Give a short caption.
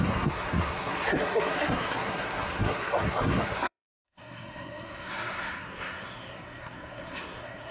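Audience noise in a hall: scattered voices and laughs with many short, irregular low knocks and thumps.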